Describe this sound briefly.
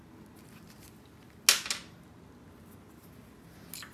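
Small fuel-pump parts being handled on a workbench: faint clicks.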